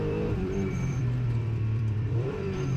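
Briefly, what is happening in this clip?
Turbocharged race engine of a 1991 Acura NSX hill-climb car, heard from inside the cockpit as it is driven hard.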